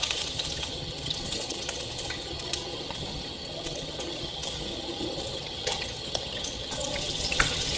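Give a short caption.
Aloo tikki, potato patties coated in gram-flour batter, deep-frying in hot oil: a steady sizzle with scattered crackles, as a wire skimmer turns them in the pan.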